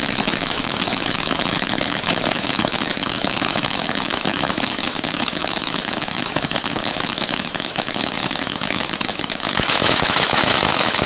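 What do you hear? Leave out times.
Peacock Palette fan-shaped fireworks fountain burning: a steady hiss of spraying sparks thick with crackling.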